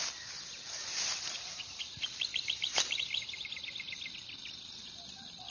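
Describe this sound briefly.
Open-field ambience: a steady high-pitched insect drone.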